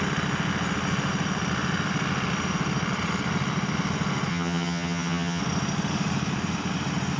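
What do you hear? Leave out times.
Heavy machinery engine running steadily and loudly with an even, unchanging drone.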